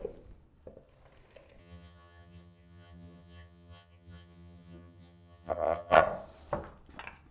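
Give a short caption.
Hand scraping and brushing chopped rocket leaves off a wooden cutting board into a plastic bowl: a run of short knocks and scrapes of the board.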